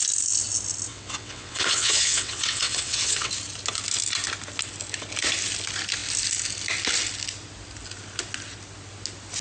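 Foam beads and glitter on glossy slime crunching and crackling as a plastic toy clock is pressed down into them. A loud crackling rush opens it and fades within a second, then irregular sharp crackles and clicks follow and die away about three-quarters through.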